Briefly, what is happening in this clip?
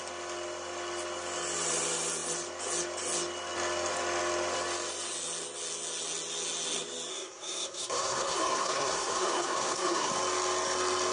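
Wood lathe motor humming while a gouge scrapes and cuts into the spinning wood.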